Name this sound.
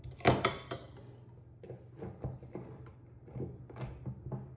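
spoon and glass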